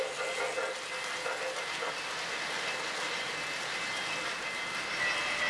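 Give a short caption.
O-gauge three-rail model freight train rolling past, a steady running noise of its wheels on the track with a faint high whine.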